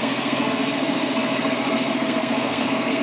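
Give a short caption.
Heavy diesel engines of a concrete mixer truck and a mobile crane idling steadily, with a thin steady whine over them.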